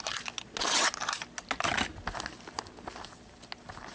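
A sealed cardboard box of hockey cards being torn open by gloved hands: a loud tearing rip about a second in, then crinkling and crackling that die down toward the end.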